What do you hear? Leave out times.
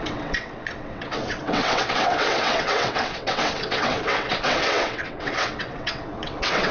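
Tabby kitten suckling hard on a nursing-bottle teat.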